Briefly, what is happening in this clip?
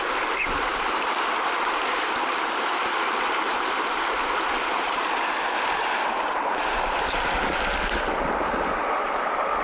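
Shallow river water rushing steadily over rocks.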